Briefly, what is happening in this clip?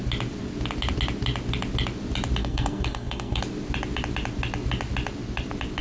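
Gateron Pro Glory Red linear mechanical keyboard switches (pre-lubed, nylon housings) under white PBT keycaps, pressed over and over by a finger, giving a rapid, continuous run of quiet key clacks.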